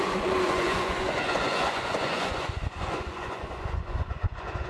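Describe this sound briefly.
JR 211-series electric train passing close by: a loud rush of running noise from its motors and wheels.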